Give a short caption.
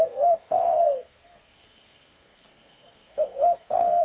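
Spotted dove (tekukur) cooing.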